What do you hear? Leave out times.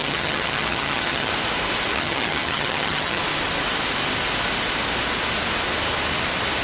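Steady, unchanging hiss like static, with faint constant whistle tones in it.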